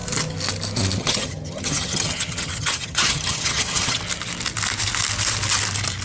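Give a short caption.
Black plastic bag wrapping and packing tape on a parcel being slit with a utility knife and torn open by hand.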